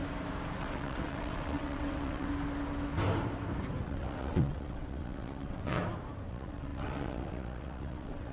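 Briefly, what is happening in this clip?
Steady engine drone with a constant low hum as an SUV drives down a ferry's vehicle ramp.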